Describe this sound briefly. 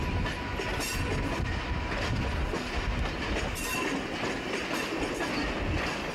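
Passenger coaches rolling past at speed, their wheels clicking over the rail joints in a repeating clickety-clack.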